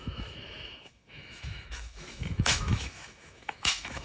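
Plastic DVD case being handled as a disc is pressed back onto its centre hub and the case is closed: soft rubbing and fumbling, then two sharp plastic clicks a little over a second apart in the second half.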